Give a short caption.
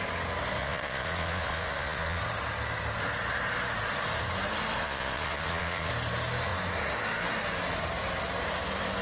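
A convoy of Trabant cars driving past one after another, their small engines running and shifting in pitch as each car goes by, with a few louder passes.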